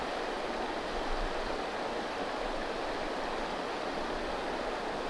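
Small waves lapping along a rocky lake shore: a steady, even rushing noise with no distinct splashes.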